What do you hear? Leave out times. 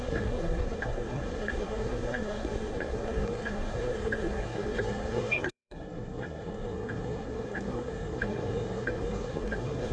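Cab-interior running noise of a HINO heavy tractor-trailer truck, a steady engine and road rumble.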